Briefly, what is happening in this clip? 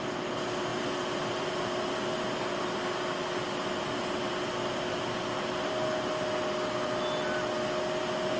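Steady whirring hum with several constant high whine tones, the kind given off by a standing electric multiple-unit train's auxiliary equipment and air-conditioning blowers.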